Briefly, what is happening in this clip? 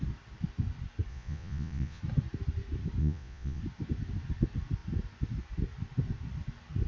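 Typing on a computer keyboard: a steady run of irregular, dull keystroke knocks.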